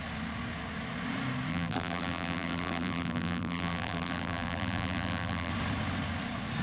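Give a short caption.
JCB excavator's diesel engine running steadily while loading a dump truck.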